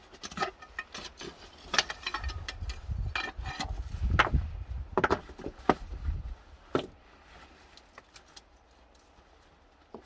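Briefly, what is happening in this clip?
A T-handled metal digging bar being worked between volcanic rocks and dry grass to dig out roots: irregular clinks, knocks and scraping, with rustling in between.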